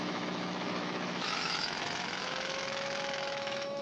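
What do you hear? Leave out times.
Construction machinery running at a street work site: a steady engine drone with a whining tone.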